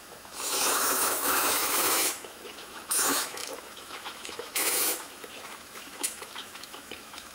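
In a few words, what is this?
noodle slurping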